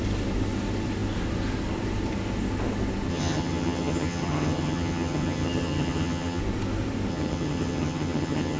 Eggenberg, Graz, Österreich - People at FH JOANNEUM